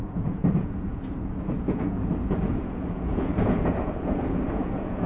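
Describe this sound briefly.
Tokyu 5050 series 4000-subseries electric train running at speed, heard from inside the car: continuous rumbling of wheels on rail with repeated clicks over rail joints.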